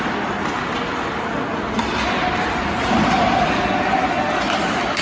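Live ice hockey play heard from the stands: skates and sticks on the ice over the steady noise of the rink, growing a little louder midway, with one sharp crack near the end.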